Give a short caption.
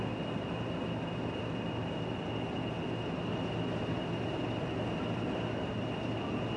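Class 40 diesel locomotive's English Electric 16-cylinder engine idling, with the steady high-pitched turbocharger whistle that gives the class its 'Whistler' nickname. A low engine rumble runs beneath it.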